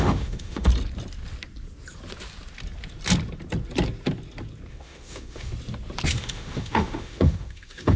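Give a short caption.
Handling noise aboard a plastic fishing kayak: irregular knocks, clicks and rattles as a landing net and a fish are worked at the side of the boat.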